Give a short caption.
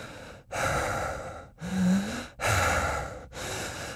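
A person breathing heavily in and out, the breaths coming faster and louder.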